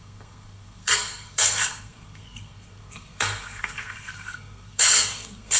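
Metal spoon stirring yogurt raita in a ceramic bowl, scraping and clinking against the bowl in five short, unevenly spaced strokes.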